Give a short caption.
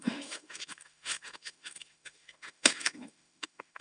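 Plastic bag crinkling in the hands as powdery bouncy-ball crystals are squeezed out of it into a plastic ball mold: many small crackles.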